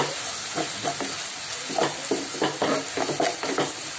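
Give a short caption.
Chopped onions and garlic sizzling in hot oil in a kadai as they sauté, while a wooden spatula stirs and scrapes them against the pan in a run of quick strokes.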